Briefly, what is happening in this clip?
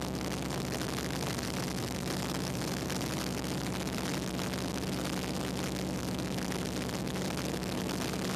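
Loud, steady drone of a vintage open-cockpit biplane's radial engine and propeller in cruising flight, with wind rushing over the open cockpit.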